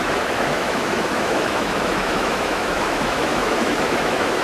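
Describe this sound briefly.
Flowing water of a stream or river: a steady, even rush that does not change.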